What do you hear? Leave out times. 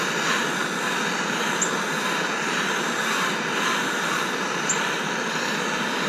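Handheld gas torch burning with a steady hiss, its flame heating the corrosion-seized bell threads of an air horn to free them.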